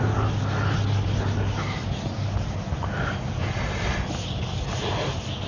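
Whiteboard eraser rubbing across a whiteboard in repeated wiping strokes, clearing off marker writing.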